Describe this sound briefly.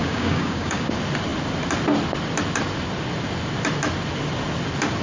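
Sharp, irregular clicks from a computer's pointer button, some in quick pairs, as shapes are clicked and dragged out in a paint program.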